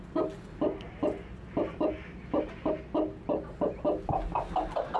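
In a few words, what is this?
chicken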